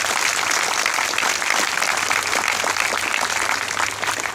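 Audience applauding: many people clapping together, dying away near the end.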